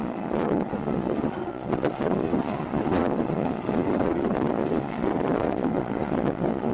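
Turbocharged diesel engine of an articulated wheel loader, running loud and working hard while the loader carries a raised grab of manure.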